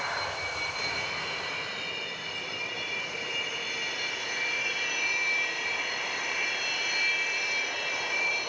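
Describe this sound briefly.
Sukhoi Su-27P jet fighter's twin AL-31F turbofan engines running, a continuous rushing noise with several high whining tones that slowly drift up and down in pitch.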